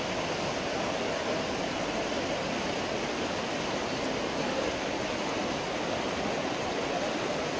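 Floodwater rushing in a steady torrent, a constant broad wash of water noise that starts abruptly just after the beginning.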